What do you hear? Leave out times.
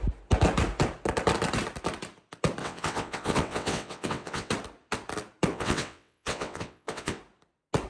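A cardboard box full of small red bijli firecrackers going off together.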